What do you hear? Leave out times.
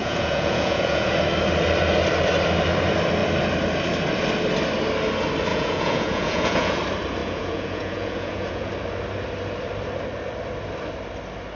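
A tractor engine pulling a loaded silage trailer, getting steadily quieter as it draws away.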